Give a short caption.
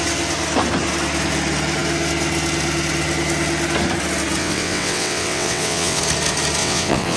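Schwing SP500 trailer concrete pump running under a pressure test: its engine and hydraulic pump run steadily.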